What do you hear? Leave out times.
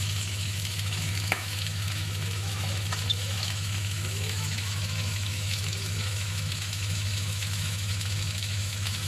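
Goat chops frying in a double-sided grill pan, with a steady low hum underneath.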